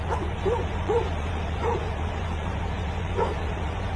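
Dog barking and yelping in short, sharp calls, about six of them with a pause in the middle, as it is attacked by a mountain lion. A steady low hum runs underneath.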